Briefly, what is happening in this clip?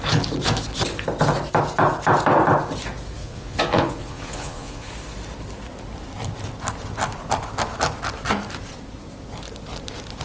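Kitchen knife cutting and scraping through a fresh pineapple, in bouts of quick slicing and scraping strokes.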